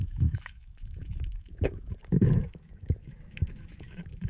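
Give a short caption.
Underwater sound picked up by a diver's camera: water rumbling and sloshing around the housing, with scattered knocks during the first two-thirds.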